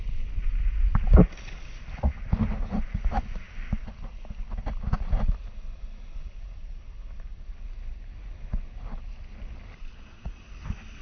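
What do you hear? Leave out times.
Wind buffeting an action camera's microphone while water rushes and splashes around a kiteboard, with scattered knocks.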